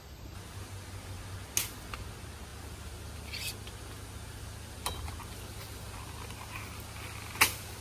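Taro stalks being cut by hand: a few sharp snaps several seconds apart, the loudest near the end, over a low steady rumble.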